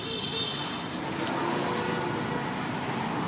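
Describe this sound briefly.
Steady road-traffic noise, with the hum of a running vehicle engine slowly rising in pitch.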